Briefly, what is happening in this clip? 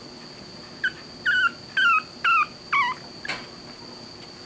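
A 30-day-old long-coat Chihuahua puppy whimpering.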